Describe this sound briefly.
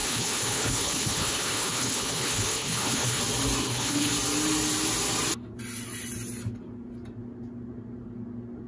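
Cardboard box and paper packing being opened and handled: tearing, crinkling and scattered rustles.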